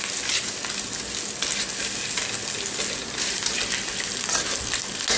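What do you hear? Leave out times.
Fish cooking in sambal chili in a frying pan, sizzling steadily.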